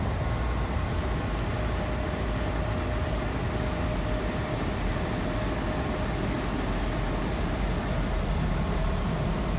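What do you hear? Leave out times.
Automatic car wash air-dryer blowers running with a steady loud roar and a faint held whine, heard from inside the car.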